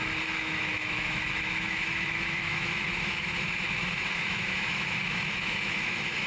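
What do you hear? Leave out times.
Onboard sound of a 2007 Honda CBR600RR's inline-four engine at racing speed, buried in heavy wind rush over the camera microphone. The engine note climbs and drops with throttle and gear changes.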